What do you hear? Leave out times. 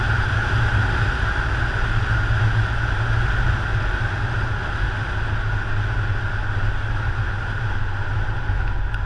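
A car driving at a steady cruising speed: continuous engine, tyre and wind noise that stays even throughout.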